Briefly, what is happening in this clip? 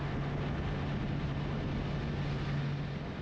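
Motorcycle engine running steadily while riding, over a thick rush of wind and road noise.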